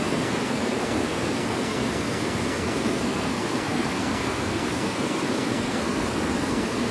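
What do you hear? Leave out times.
Water spilling over a river weir and crashing into the pool below, a steady, unbroken rushing.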